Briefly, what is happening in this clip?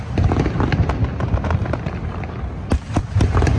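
Fireworks display going off in quick, irregular succession: many sharp bangs and crackles over a steady low rumble.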